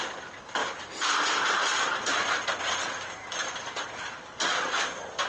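Steel decks and ramps of a car-hauler trailer clattering and scraping in rough bursts as a pickup truck is driven forward along the upper deck. The loudest bursts come right at the start, about one and a half seconds in, and again around four and a half seconds in.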